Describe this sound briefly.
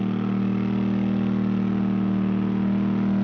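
Pulling garden tractor's engine running hard at steady high revs as it drags a weight-transfer sled, getting steadily louder as it comes closer.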